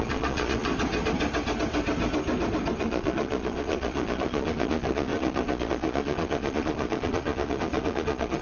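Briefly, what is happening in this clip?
Hunslet narrow-gauge steam locomotive working a passenger train, its exhaust beats coming in a rapid, even rhythm from the chimney.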